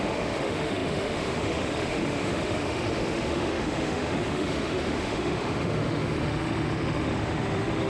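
Express passenger train pulling out past a platform: the coaches roll by with a loud, steady noise of wheels on rails.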